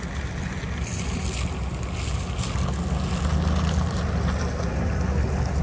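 Gusty wind from an approaching severe thunderstorm buffeting the microphone, a steady low rumble that grows a little louder about three seconds in.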